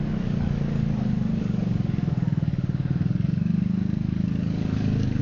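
Car engine idling with a steady low, even pulse.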